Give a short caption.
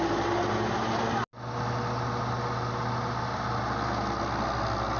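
Fiat 640 tractor's diesel engine running steadily under load, driving a PTO forage chopper that is cutting green fodder and blowing it out of the spout.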